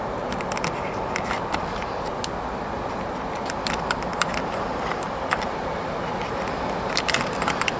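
Light clicks and scrapes of a wooden toothpick prying at the removable metal coal load in an OO-gauge model locomotive tender, coming in small clusters about half a second in, around three and a half to four and a half seconds in and near the end, over a steady background hiss.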